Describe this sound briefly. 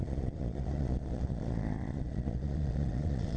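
Sport motorcycle engine pulling hard at speed under the rider.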